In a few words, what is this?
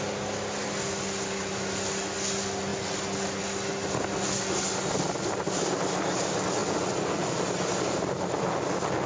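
outboard motor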